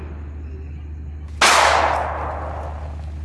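A single loud firework bang about one and a half seconds in, echoing away over about a second. The fading tail of an earlier bang runs into the start.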